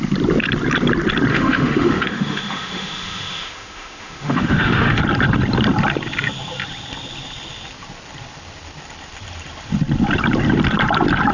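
Scuba diver breathing on a regulator underwater: three long bursts of exhaled bubbles about five seconds apart, with a thin hiss from the regulator between them.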